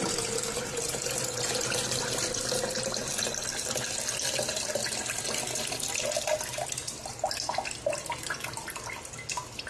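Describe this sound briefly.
A stream of water pouring into a container, starting abruptly.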